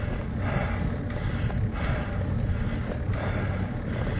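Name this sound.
breathing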